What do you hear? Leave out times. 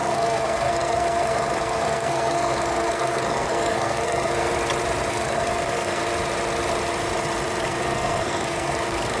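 A 2014 Chevrolet Sonic's 1.4-litre turbocharged four-cylinder engine idling, with a steady hum that the owner traces to the top front of the engine.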